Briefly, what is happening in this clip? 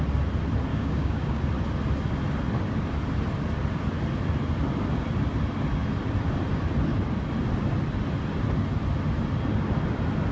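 JR Kyushu 815 series electric train (KuMoHa 815-25) running on a downgrade, heard from behind the cab: a steady rumble of wheels on rail.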